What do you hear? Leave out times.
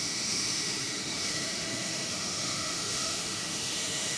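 LP32 hydraulic wall saw running as its circular blade cuts a reinforced concrete beam: a loud, steady machine sound with several whining tones that drift slowly up and down in pitch.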